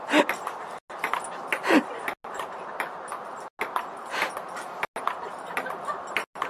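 A dog whining and yipping, with one falling cry about one and a half seconds in, among scattered clicks and knocks. The sound cuts out completely for a moment about every second and a half.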